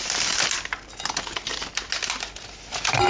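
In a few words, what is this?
plastic packaging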